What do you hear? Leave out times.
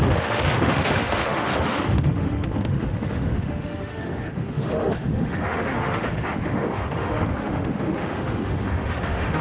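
Wind rushing over the microphone of a camera held out by a rider on a moving motorbike, with vehicle noise underneath.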